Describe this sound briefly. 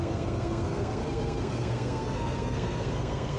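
London Underground Central line 1992 stock train accelerating away from the platform. Its traction motor whine climbs steadily in pitch over a loud low rumble of wheels on track.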